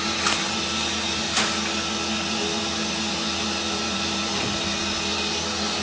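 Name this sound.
dishwasher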